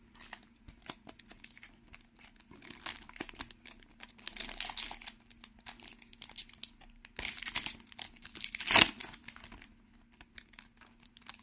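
Foil-lined plastic trading-card pack crinkling in the hands, then ripped open with a sharp tear about eight and a half seconds in.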